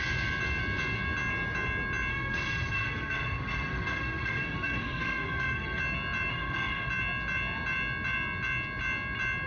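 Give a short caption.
Railroad crossing bell ringing steadily over the low rumble of freight cars rolling slowly past.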